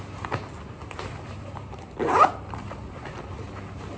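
Side zipper on an ankle boot pulled up in one quick zip about halfway through, after a few light knocks of handling the boot.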